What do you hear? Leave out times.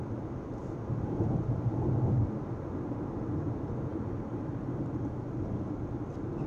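Car driving at road speed, heard inside the cabin: a steady low rumble of tyres and engine.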